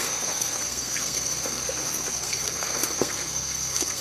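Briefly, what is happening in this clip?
Sheep feeding on leafy Gliricidia sepium (matarratón) branches: scattered crunches, snaps and leaf rustles as they bite and chew, over a steady high-pitched hum.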